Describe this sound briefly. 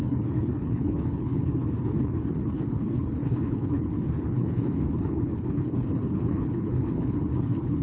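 Steady low rumble inside the cabin of a Boeing 737-800 in flight, the noise of its CFM56 jet engines and the airflow over the fuselage, heard during the descent for landing. A faint steady high whine runs over it.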